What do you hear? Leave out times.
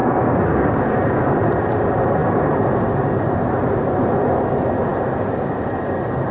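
Boeing 777-200's twin turbofan engines climbing out after takeoff: a steady jet roar that fades evenly as the airliner draws away.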